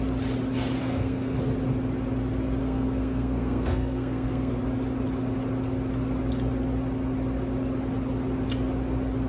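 Steady low hum of running machinery, with a few faint soft clicks and smacks of someone chewing food.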